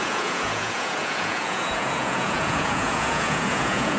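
City street traffic noise: a steady hiss of passing vehicles as a red Routemaster double-decker bus drives by.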